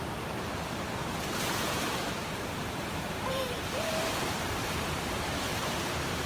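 Sea surf washing onto a sandy beach: a steady rushing hiss of small waves, swelling louder once about a second in as a wave runs up the shore.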